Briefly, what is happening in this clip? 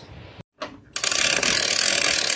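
Hard plastic clicking and clattering of a Tomica spinning parking-tower toy worked by hand.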